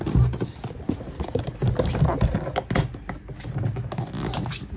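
Irregular clicks, taps and knocks of hands handling a closed Globe-Trotter suitcase, working its leather straps and metal locks, with a heavier thump about half a second in.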